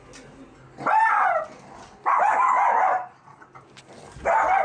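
Shih Tzu barking and yelping excitedly at the front door in three loud bouts, reacting to its owner arriving home.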